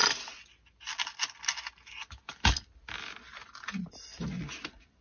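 Small metal eyelets clicking and rattling as they are picked out of a plastic compartment box and dropped onto a cutting mat, with paper card tags scraped and shuffled. One sharper click about two and a half seconds in.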